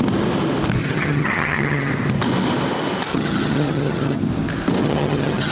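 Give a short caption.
Aggressive inline skate wheels rolling across a plywood mini ramp: a loud, continuous rolling noise with sharp knocks now and then as the skater rides back and forth.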